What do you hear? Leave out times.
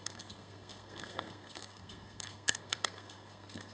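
Screwdriver turning the screw of a plastic plug adapter on a charger's power supply, with handling of the plastic.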